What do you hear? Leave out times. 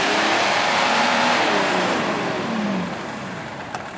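Nissan Patrol Y60's diesel engine revving hard in two long surges, the pitch climbing and sagging, while the rear-wheel-drive-only truck churns through deep mud.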